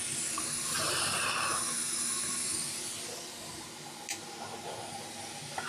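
Flux sizzling softly as a blade-tip soldering iron is drag-soldered along the pins of a QFP chip, with a louder sizzle about a second in. One sharp click comes a little after four seconds.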